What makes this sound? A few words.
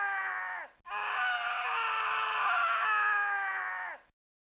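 scream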